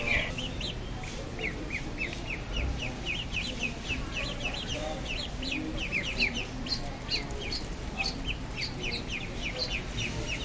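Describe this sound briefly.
A group of ducklings peeping: rapid runs of short, high peeps from many birds at once.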